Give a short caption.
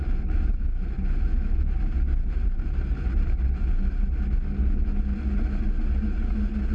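Mercury 115 Pro XS outboard motor running steadily as a rigid inflatable boat planes across open water, with wind buffeting the microphone.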